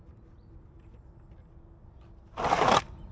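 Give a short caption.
Small birds chirping faintly over a faint steady hum.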